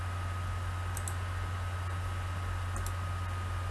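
A few faint computer mouse clicks, spread about a second or two apart, over a steady low electrical hum and a thin steady whine.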